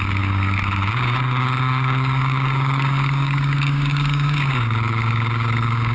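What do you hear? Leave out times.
Lambretta scooter's two-stroke RB20 engine running hard on track, heard from on board. Its pitch climbs and falls with several sudden steps as the gears change, over a constant rushing noise.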